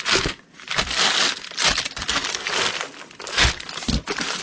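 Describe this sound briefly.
Rummaging through a cardboard box packed with coiled telephone cords and plastic bags: continuous rustling and crinkling, broken by scattered sharp knocks and clunks.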